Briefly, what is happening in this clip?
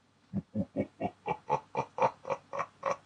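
A long, drawn-out laugh.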